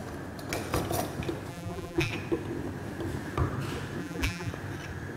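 Mostly near silence, broken by a handful of faint, scattered clicks and taps: a spoon knocking against a small bowl and the Moulinex food chopper's bowl as capers are spooned in.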